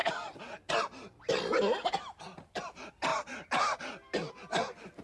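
A man coughing hard in a long, hacking fit, about two to three rough coughs a second, after drawing in a deep hit of marijuana smoke.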